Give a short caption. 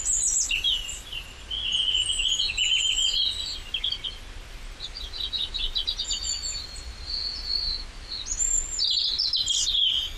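Small birds chirping and twittering in quick, high, irregular bursts of calls and trills.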